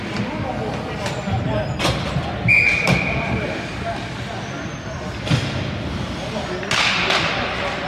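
Ice hockey rink sounds: one short, steady whistle blast about three seconds in, and several sharp knocks of sticks and puck on the ice and boards, over scattered voices.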